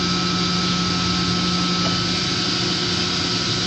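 Steady drone of running machinery in a mechanical room, with a constant low hum and a faint high steady tone above it.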